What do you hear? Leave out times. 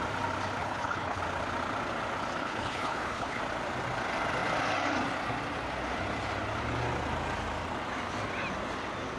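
Heavy trucks driving past one after another, their diesel engines running, with two brief swells as trucks pass close.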